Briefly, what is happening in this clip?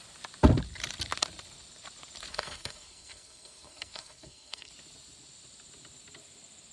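Scattered clicks, rustles and knocks of a small fish being landed and handled in a kayak.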